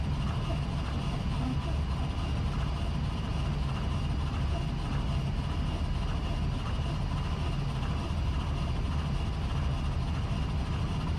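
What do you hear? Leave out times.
Steady flight-deck noise of an Airbus A320 on final approach: a continuous low rumble of airflow and engines with a couple of faint steady whining tones over it.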